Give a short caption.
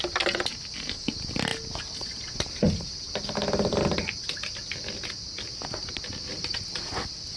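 Plastic fuel cap of a Husqvarna 450 Rancher chainsaw being unscrewed and handled: scattered clicks and scrapes.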